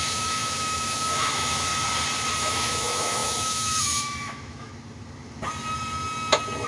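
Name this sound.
hiss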